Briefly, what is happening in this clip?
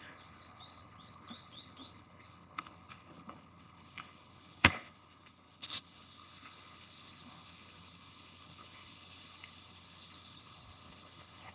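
Steady high-pitched insect trill.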